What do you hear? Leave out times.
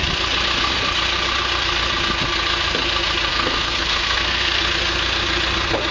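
John Deere 310SE backhoe loader's diesel engine running steadily at idle.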